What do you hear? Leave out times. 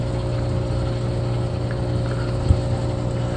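Steady low electrical hum of an aquarium filter motor, with a faint higher tone above it and a few soft clicks.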